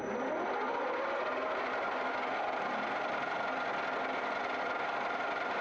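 Metal lathe started up: motor and headstock spinning up with a rising whine over the first second, then running steadily at speed.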